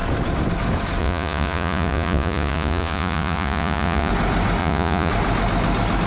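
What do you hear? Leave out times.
Hyundai Robex 320LC-7 excavator's turbocharged six-cylinder diesel engine idling steadily, heard close up with the engine bay open.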